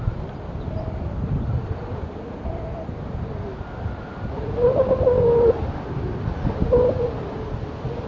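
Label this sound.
wind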